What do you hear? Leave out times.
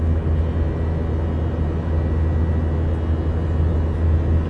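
Jet airliner cabin noise in flight: a steady, loud, deep rumble of engines and airflow.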